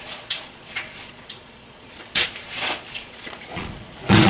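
Light metallic clicks and knocks as a compressor pump and its mounting bracket are worked by hand on the steel air tank, then about four seconds in a loud metal clang and scrape with a ringing tone. The pump is being shifted to free washers jammed under the mount.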